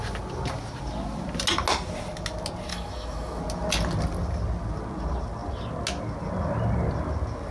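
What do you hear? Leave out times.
Footsteps walking over concrete and debris, with a few sharp crunches.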